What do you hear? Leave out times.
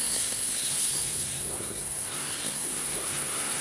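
A Tornador Classic air gun blowing compressed air in a steady hiss, drying water off an engine bay. Under it runs the constant drone of a portable generator's engine, and the air rush swells and fades as the gun is moved around.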